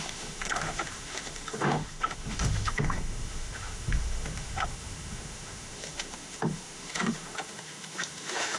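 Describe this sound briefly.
Water splashing and slapping against an outrigger canoe's hull around a hooked amberjack held at the side, with scattered knocks and clicks.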